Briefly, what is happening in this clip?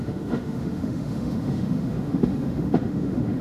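Passenger coach running along the rails at speed, heard from outside its window: a steady rumble of wheels on track with irregular sharp clicks as the wheels pass over rail joints.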